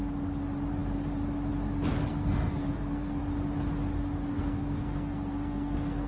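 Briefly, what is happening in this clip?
Alexander Dennis Enviro 200 single-decker bus driving, heard from inside the passenger saloon.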